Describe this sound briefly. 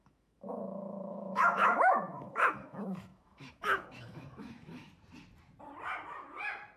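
Pomeranians barking sharply, with low growling between the barks, at a dog seen outside the window.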